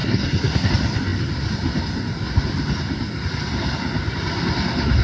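Passenger train carriages rolling past on the rails: a steady low rumble of wheels on track with a few light clacks, growing louder near the end as the carriages pass close.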